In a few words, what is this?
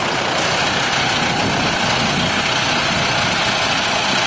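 tractor engine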